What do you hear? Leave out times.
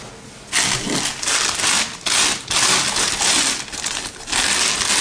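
Clear plastic packaging bags crinkling and rustling as they are opened and pulled off small parts by gloved hands.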